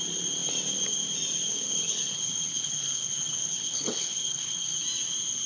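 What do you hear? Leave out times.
Steady, high-pitched insect drone, a constant whine with overtones that does not let up, over a low background rumble.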